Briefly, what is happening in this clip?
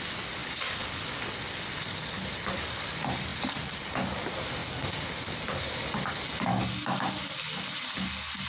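Onions and beef frying gently in their own juices in a clay tagine, a faint steady sizzle.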